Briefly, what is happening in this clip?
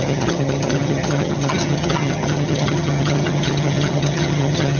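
Burrell single-crank compound traction engine running and driving a threshing drum by belt: a steady mechanical clatter with a fast run of sharp ticks.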